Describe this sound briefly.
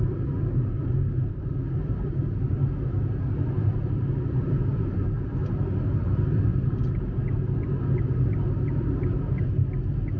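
Steady low rumble of a car driving on a wet road, heard from inside the cabin: engine and tyre noise.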